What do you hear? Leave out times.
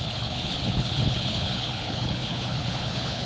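Combine harvester running as it works a soybean field, drawing closer and growing louder, with a steady low engine note and a higher whine from the threshing machinery. Wind gusts buffet the microphone throughout.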